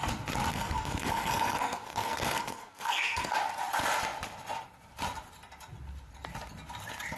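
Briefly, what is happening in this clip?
Wire birdcage rattling and clanking as a hand reaches in and catches a budgerigar.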